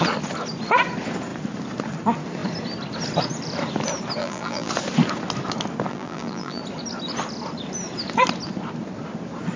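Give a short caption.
Spaniels playing in snow, giving short yelps and barks now and then.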